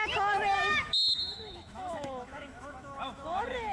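A short, sharp blast on a referee's whistle about a second in, a single steady high note that stops abruptly, following a man's loud shout and followed by quieter children's voices across the pitch.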